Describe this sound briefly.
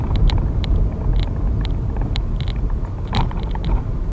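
Car cabin noise while driving.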